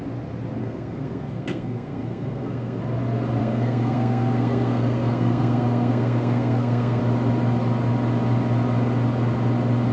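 Penn Zephyr ceiling exhaust fan running with a steady hum, in good condition. A single click comes about one and a half seconds in, and the hum grows louder about two and a half seconds in, then holds steady.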